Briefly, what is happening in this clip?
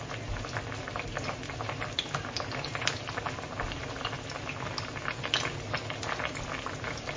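Ripe plantain slices frying in shallow oil in a pan: a steady bubbling crackle of small irregular pops, with a few louder ones.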